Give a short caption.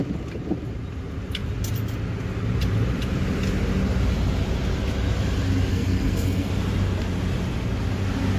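Steady low rumble of a moving car heard from inside the cabin: engine and road noise.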